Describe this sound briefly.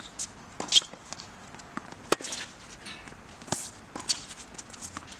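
Tennis ball being struck by rackets and bouncing on an outdoor hard court during play, with sneaker footsteps and scuffs between the shots.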